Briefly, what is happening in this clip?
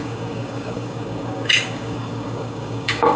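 A metal serving spoon and a spatula clinking and scraping against a plate and a square baking pan as food is dished up: a handful of sharp clinks.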